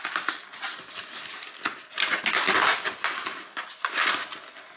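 Cardboard mailer box being torn and pulled open by hand, with the dog nosing at it: irregular ripping and scraping of cardboard, loudest about halfway through.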